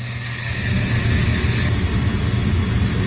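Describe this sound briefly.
Gas furnace starting up and its burners lighting.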